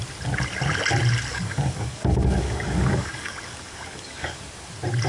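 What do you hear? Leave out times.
Sea kayak being paddled with a double-bladed paddle.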